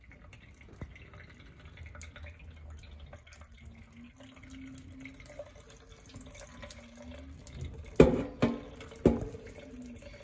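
Kitchen tap running a thin stream of water onto a whole fish in a stainless steel sink, a steady trickle and splash as the fish is rinsed. Near the end come two sharp knocks about a second apart, the loudest sounds, each with a brief ring.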